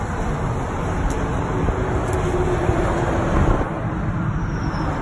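Steady highway traffic noise from a moving car: tyre, engine and wind noise of cars driving side by side.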